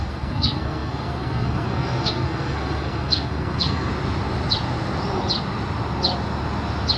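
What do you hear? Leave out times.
Steady low outdoor rumble, like distant traffic.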